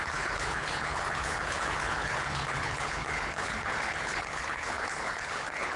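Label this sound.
applause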